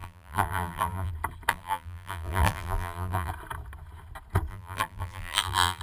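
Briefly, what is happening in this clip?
Sea water sloshing and splashing around a waterproof action camera at the surface, muffled by its housing.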